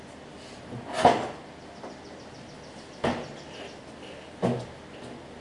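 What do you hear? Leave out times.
Large hollow plastic bagger chute of a riding mower knocking and clattering as it is worked loose and lifted off the deck: four separate clunks.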